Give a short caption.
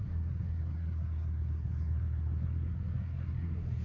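Porsche 911 flat-six engine heard from inside the cabin, running at low revs while the car moves slowly.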